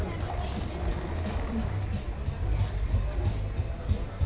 Austin, Austin Country Flea Market, Tutti frutti
USA, Texas, Austin, Austin Country Flea Market, Flea Market, redneck, Tutti frutti, Guitarist, Binaural